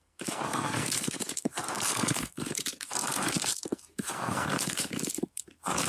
When the temperature was many days under the zero and the snow fell quite a few days ago, this clip is interesting because it combines the sound of snow and ice beneath it. Nice snow and crispy ice recordings!
Zoom H4n PRO
Internal Mics